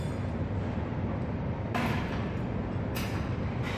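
Gym weights and machine parts clanking: four sharp metal knocks over a steady background hum. The first rings briefly, the loudest comes about two seconds in, and two more follow near the end.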